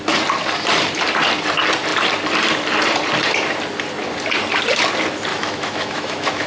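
Water running and splashing, starting about half a second in, over a faint steady hum.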